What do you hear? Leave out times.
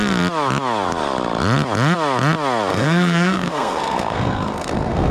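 A chainsaw revving up and down again and again while cutting in a tree.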